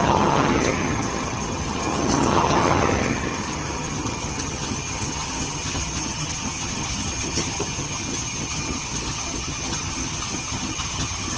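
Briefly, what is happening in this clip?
300 hp Corliss stationary steam engine running, a steady rhythmic mechanical chugging with a constant hiss of steam.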